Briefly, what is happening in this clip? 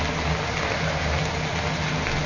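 Chopped onions and green chillies sizzling steadily in hot oil in a kadai, just after chilli powder has been added, with a few faint spatula clicks.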